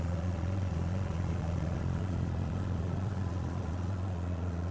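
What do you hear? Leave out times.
Shuttle vehicle's engine running steadily with a low hum, easing off slightly in level over the stretch.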